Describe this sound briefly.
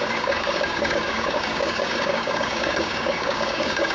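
Machine running with a steady mechanical hum and a fast rattle, shaking hard enough to set a stainless steel jug resting on it vibrating; the shaking and noise are suspected to come from an off-balance shaft.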